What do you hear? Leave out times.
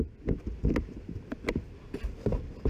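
A plastic fly box and gear being handled close to the microphone: a string of irregular sharp clicks, knocks and clatters with rustling between them, as the box is shut and stowed.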